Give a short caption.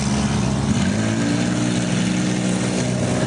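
Several small demolition-derby cars' engines revving up and down at once as they drive and ram around a dirt arena.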